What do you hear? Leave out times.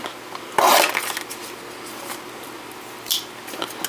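A cardboard trading-card box being cut open with a pocket knife and its packs pulled out: scattered scrapes, tearing and clicks.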